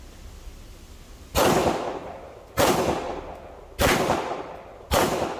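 Four pistol shots from a 9mm CZ handgun, spaced a little over a second apart and starting about a second in. Each sharp crack trails off in a fading echo.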